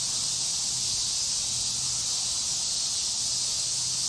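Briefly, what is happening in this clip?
Steady, high-pitched drone of an insect chorus.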